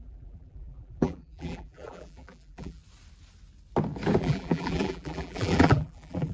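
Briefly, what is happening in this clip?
Household handling sounds: rustling and scattered knocks and clatter as a small tinsel Christmas tree is taken down and decorations, among them a glass bottle, are picked up and set down.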